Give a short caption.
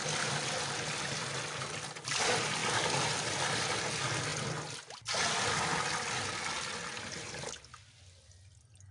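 Water poured in a heavy stream into a plastic refrigerator box already partly full, gushing and splashing.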